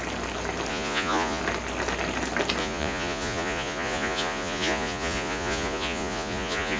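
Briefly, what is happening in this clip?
Spam kimchi hot pot bubbling at a simmer: a steady hiss with small scattered pops and clicks.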